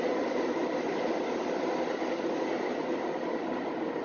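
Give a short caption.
New York City subway train running past on a far track in an underground station.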